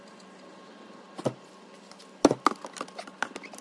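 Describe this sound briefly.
A few metallic clicks and knocks as the crankshaft pulley bolt and socket are set in place.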